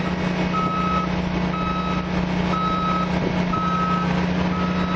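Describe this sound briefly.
Regular warning beeps from moving equipment over the steady drone of running rig machinery.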